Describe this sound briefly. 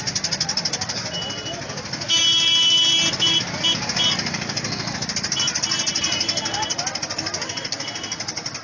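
Fast, continuous procession drumming in a rapid, even roll over the voices of a crowd.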